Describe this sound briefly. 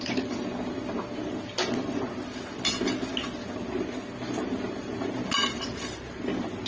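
A steel plate and utensils clinking and knocking against a large aluminium cooking pot as spices are tipped in: scattered metallic clinks.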